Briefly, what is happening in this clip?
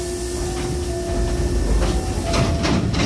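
Hankyu train's sliding passenger doors closing.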